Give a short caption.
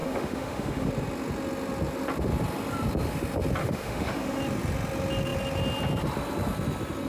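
JCB 3DX backhoe loader's diesel engine running steadily while its bucket digs and dumps earth.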